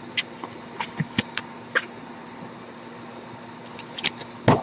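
Scattered light clicks and taps of trading cards and a metal printing plate being handled in plastic sleeves, with two sharper taps near the end.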